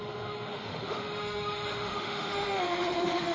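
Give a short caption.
Electric radio-controlled speedboat running at speed on LiPo power.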